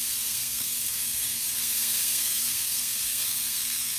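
Diced onions and peppers sizzling steadily in hot butter and olive oil in a skillet.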